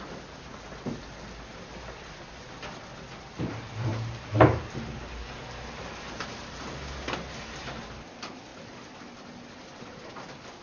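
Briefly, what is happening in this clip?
Steady patter of spring rain. A few scattered knocks and clicks sound over it.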